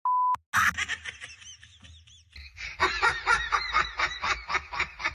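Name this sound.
censor bleep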